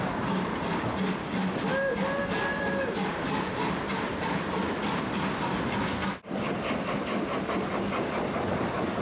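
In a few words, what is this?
steam locomotive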